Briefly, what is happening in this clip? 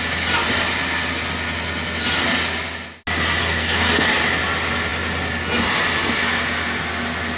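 Band saw running steadily while its blade cuts small wooden blocks fed through a wooden template.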